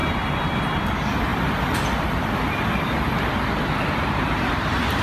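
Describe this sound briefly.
Steady road traffic noise on a busy city street, with cars and buses running past.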